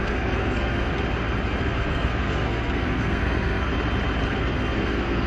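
Mobile crane's heavy diesel engine running steadily under load while the crane lifts a bus.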